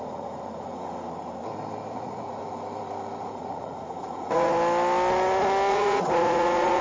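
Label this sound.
motorcycle engine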